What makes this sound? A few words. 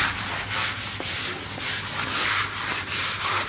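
whiteboard eraser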